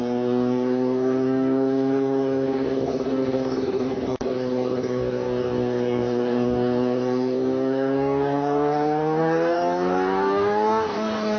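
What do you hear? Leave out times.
Kawasaki ZX-10R's inline-four engine running at steady road speed.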